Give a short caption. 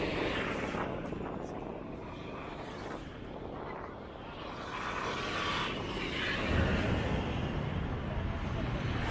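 Street traffic on a busy town road: cars and motorcycles passing.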